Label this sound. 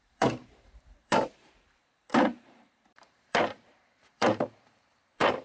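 chopping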